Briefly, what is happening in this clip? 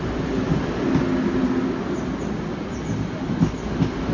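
New Jersey Transit passenger train rolling past the platform.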